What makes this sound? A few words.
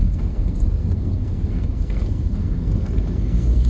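car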